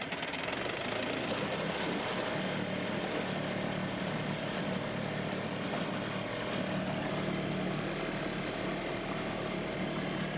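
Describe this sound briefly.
Mercury 5 hp single-cylinder two-stroke outboard running steadily in forward gear, its propeller churning the water in a test barrel.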